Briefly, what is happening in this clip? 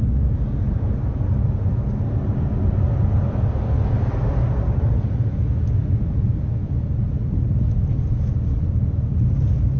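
Steady low rumble of background vehicle noise.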